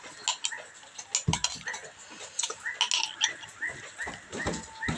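A metal spoon clinking against a glass jar of pickled chillies and a plate: a scatter of sharp clinks. Behind it is a run of short, high animal calls, about three a second.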